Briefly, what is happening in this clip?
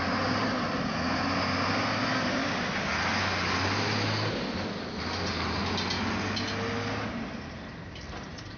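Ford Cargo truck's diesel engine running as it drives past close by.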